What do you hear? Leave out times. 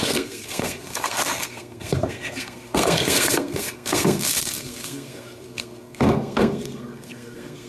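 Plastic shrink wrap being torn and crinkled off sealed trading-card boxes, in irregular bursts of crackling, with a few sharp clicks from handling.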